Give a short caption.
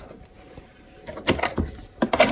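Thin clear plastic lid being handled and pressed onto a small plastic deli cup: a series of sharp plastic clicks and taps, in two clusters with a short quiet gap between.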